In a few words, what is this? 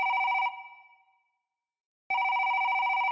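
telephone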